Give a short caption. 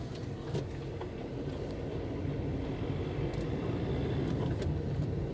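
Car driving on a paved road, heard from inside the cabin.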